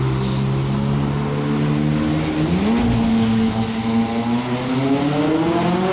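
Car engine running with a steady low drone, then rising in pitch about two and a half seconds in and climbing steadily to the end as it accelerates.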